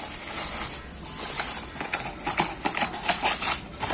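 Plastic bubble wrap crinkling and crackling as hands handle it, with paper rustling as leaflets are lifted out; irregular crackles that grow busier towards the end.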